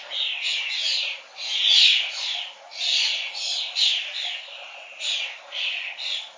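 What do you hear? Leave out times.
Starling fledglings begging for food.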